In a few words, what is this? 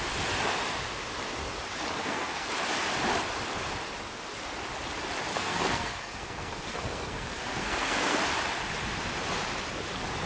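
waves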